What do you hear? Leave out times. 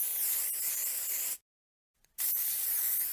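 Aerosol can spraying.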